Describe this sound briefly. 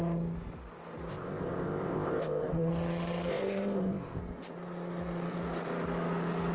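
Nissan 370Z's 3.7-litre V6 through a Tomei Ti titanium exhaust, running under way.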